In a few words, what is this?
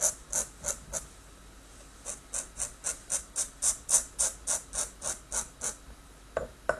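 dip pen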